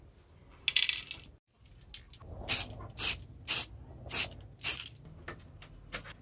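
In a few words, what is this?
spray can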